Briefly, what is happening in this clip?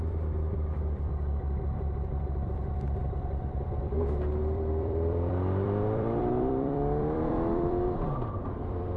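Motorcycle engine heard from on board, running at a steady pace.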